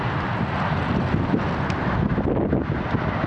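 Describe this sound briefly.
A steady drone of a distant engine, with wind on the microphone.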